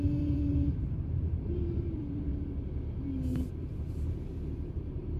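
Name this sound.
car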